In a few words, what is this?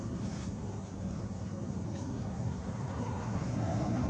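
background noise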